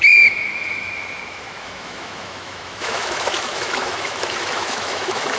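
A single high ringing tone starts sharply and fades away over about two seconds. From about two and a half seconds in, swimming-pool water splashes and laps in a steady wash.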